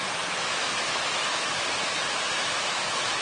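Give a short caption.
Creek water rushing steadily down a small cascade over smooth granite slabs.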